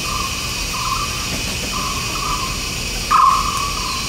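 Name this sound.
bird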